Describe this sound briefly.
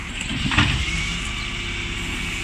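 Dennis Elite 6 refuse lorry running at the kerb while its Terberg OmniDE rear bin lift works, with a steady hydraulic whine. Plastic wheelie bins clank and thump as they are lifted, tipped and shaken empty, the loudest knocks coming in clusters several times.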